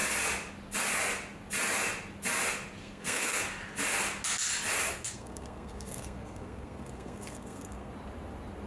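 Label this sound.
spray can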